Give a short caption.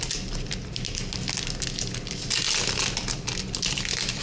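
Foil Pokémon booster pack wrapper being crinkled and torn open.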